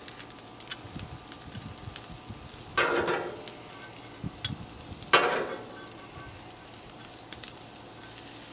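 Cheese-filled corn tortillas frying on a hot Blackstone flat-top griddle: a steady sizzle, with two short, louder bursts about three and five seconds in.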